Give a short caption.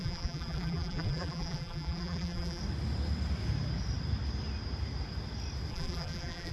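Insect calling.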